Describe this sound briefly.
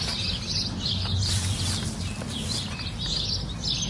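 Small birds chirping busily and without pause over a steady low rumble.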